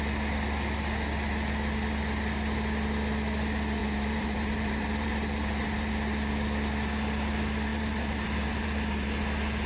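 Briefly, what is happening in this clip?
Steady drone of a single-engine Cessna's piston engine and propeller, heard inside the cabin, with a strong low hum and airflow hiss.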